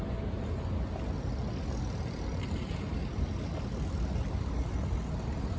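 Wind buffeting the microphone: a low, irregularly fluctuating rumble.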